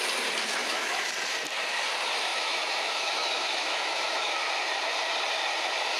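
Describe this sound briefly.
Steam-hauled passenger train passing close at speed.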